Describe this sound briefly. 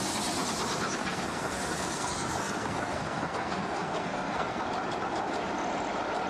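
Steam locomotive hauling passenger coaches, approaching and growing louder.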